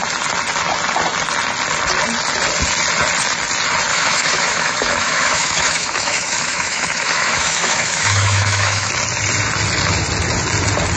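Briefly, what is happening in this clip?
Leafy greens sizzling as they are stir-fried in a wok and turned with a wooden spatula.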